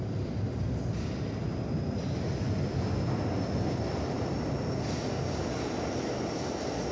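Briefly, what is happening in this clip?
R32 subway train running into the station, its steel wheels rumbling and clattering on the rails.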